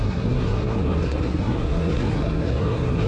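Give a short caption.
Motorcycle on the move: a steady engine drone under a constant rush of wind and road noise.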